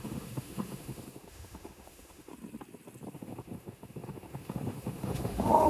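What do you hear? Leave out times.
Water at a rolling boil in an iron wok, blanching a slab of pork belly, bubbling and popping steadily.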